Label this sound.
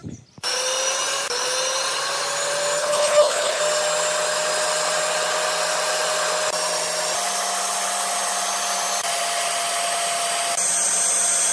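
band saw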